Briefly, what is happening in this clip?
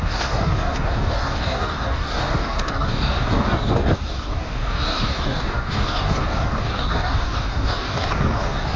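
Wind rushing over the camera microphone of a mountain bike riding fast down a dirt and gravel singletrack, over the steady rumble of the tyres on the trail. Now and then brief rattles and knocks as the bike goes over rough ground.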